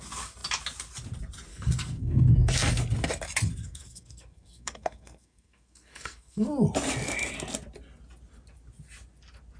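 A clear dust dome being handled and set down over a watch movement on a timegrapher stand: rustling and clatter, with a thump about two and a half seconds in. A short voiced sound follows near the seven-second mark.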